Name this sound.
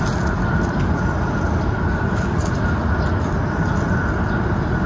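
bird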